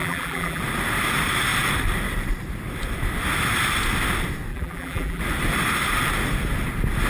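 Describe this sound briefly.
Skis carving turns through powder snow.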